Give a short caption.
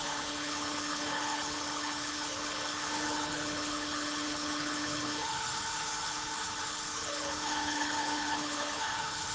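Homemade CNC router engraving with a V-bit: the rotary-tool spindle runs at a steady high whine with a dust-extraction hose's suction rushing alongside.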